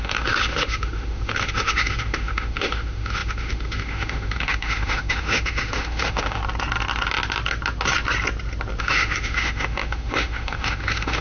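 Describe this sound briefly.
Cardboard being handled and worked by hand: scattered light clicks and taps with a few short scratchy, tearing stretches, over a low steady hum.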